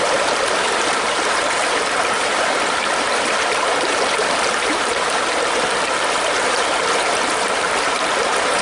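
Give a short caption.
Shallow forest stream running over pebbles and stones: a steady babble of rushing water with many small splashes and gurgles in the ripples.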